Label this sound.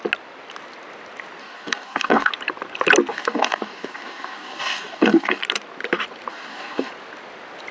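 water splashing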